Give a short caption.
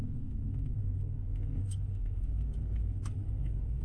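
A car being driven, with a steady low rumble of road and engine noise.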